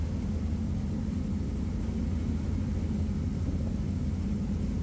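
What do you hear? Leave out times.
Passenger ferry under way: a steady low rumble of its engines, with the rush of the wake and wind at the open stern.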